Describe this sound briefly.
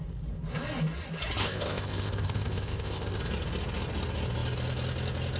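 Pitts S-1S biplane's engine starting.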